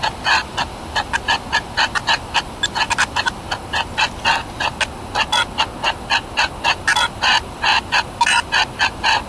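SpiritVox spirit-box app sweeping: a rapid, choppy string of short clipped blips of noise and sound fragments, about five or six a second, used in ghost-hunting sessions as a noise for spirit voices.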